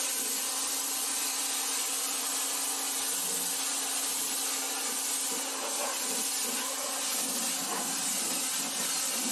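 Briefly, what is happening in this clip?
Pressure washer running steadily, its motor and pump humming under the hiss of the water spray as the car is pre-rinsed.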